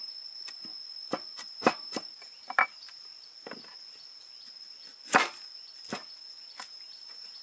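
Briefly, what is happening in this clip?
Cleaver blade chopping garlic on a wooden cutting board: a few single knocks.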